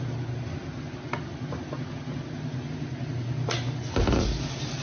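A few light clicks, then two sharp knocks about four seconds in, the second with a dull thud, over a steady low hum.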